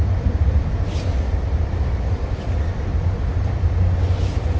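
Steady low rumble of an Amtrak Superliner lounge car rolling along the track, heard from inside the car, with two brief hisses about a second in and again near the end.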